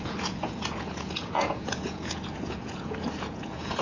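People chewing pizza close to the microphone: soft wet chewing and mouth clicks, the sharpest about one and a half seconds in and near the end.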